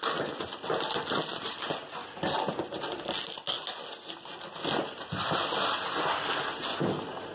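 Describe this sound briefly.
Action camera's clear plastic box and cardboard packaging being handled and opened: irregular crinkling and crackling of stiff plastic with scattered sharp clicks.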